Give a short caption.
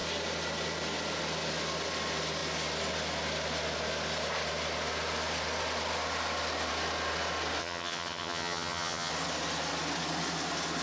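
A TYM compact tractor's diesel engine runs steadily under load while the land plane drags through gravel, with stones grinding and scraping under its blades.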